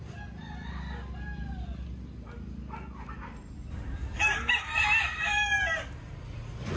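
A rooster crowing: a fainter crow about half a second in, then a loud, long crow about four and a half seconds in, over a steady low hum.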